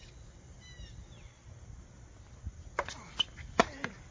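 Tennis ball struck by a racket on a hard court: several sharp pops from about three seconds in, the loudest near the end as the near player hits a forehand. A couple of short high squeaks in the first second.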